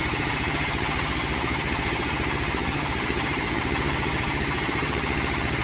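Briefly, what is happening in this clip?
A stationary engine running steadily, driving a vertical band sawmill as a log is pushed through the blade during a test cut.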